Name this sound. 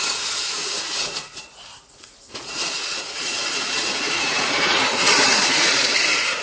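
lawn mower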